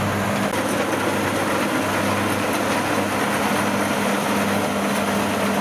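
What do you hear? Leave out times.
Kubota DC-60 rice combine harvester running steadily while it cuts standing rice, its diesel engine giving a low drone with a regular throb.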